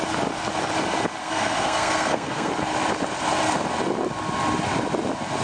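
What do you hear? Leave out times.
1998 International water truck running while its spray system jets water onto the ground: a steady rushing hiss over the diesel engine.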